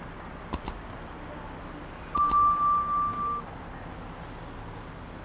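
A small metal bell: two quick clicks about half a second in, then two more clicks followed by a clear ding that rings, wavers and dies away after about a second.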